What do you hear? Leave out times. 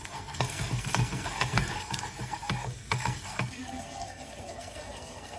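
Eggs frying in a frying pan while wooden chopsticks stir and scramble them, the sizzling hiss broken by many quick clicks and scrapes of the chopsticks against the pan.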